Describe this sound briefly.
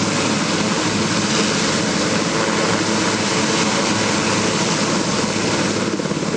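Loud, steady aircraft noise that holds unchanged throughout, heaviest in the low range.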